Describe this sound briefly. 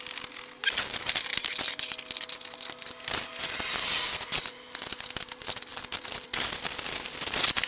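Clear plastic wrapping crinkling and tearing as it is pulled off the bandsaw stand's painted metal legs, in bouts.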